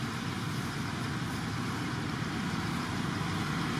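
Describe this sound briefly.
Steady outdoor background noise: an even rumble and hiss that does not change, with no distinct events.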